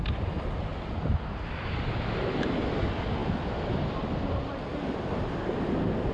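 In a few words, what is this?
ocean surf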